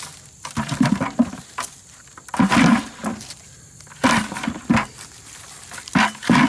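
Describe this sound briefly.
Dry sweet potato vines and weeds rustling and soil scraping as sweet potatoes are dug and pulled up by hand, close to the microphone, in irregular bursts of crackling with short pauses between.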